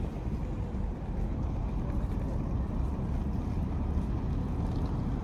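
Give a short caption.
Several hard-wheeled suitcases rolling over rough pavement: a continuous grainy rumble with no break.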